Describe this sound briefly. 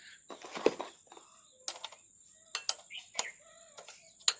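Steel spanners clinking against the engine-oil drain bolt and the engine's underside as a ring spanner is fitted onto the freshly refitted drain bolt of a Bajaj Platina's sump: a scatter of sharp metallic clinks and short rattles, over a faint steady high whine.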